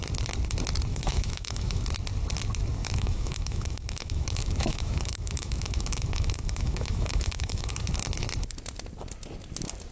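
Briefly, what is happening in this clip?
Wood campfire crackling and popping in a dense irregular run.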